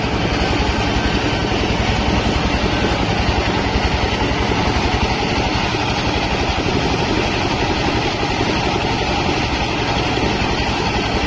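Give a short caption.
Portable bandsaw sawmill running steadily under power while a waru (sea hibiscus) board is pushed through the band blade and ripped lengthwise: an even machine drone with no change in pace.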